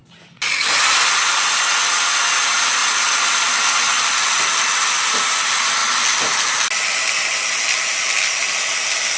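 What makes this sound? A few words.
chainsaw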